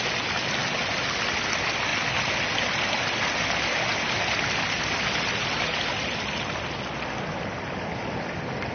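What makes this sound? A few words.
flowing water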